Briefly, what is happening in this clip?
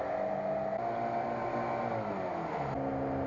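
Lada Niva 4x4 engine revving hard over and over.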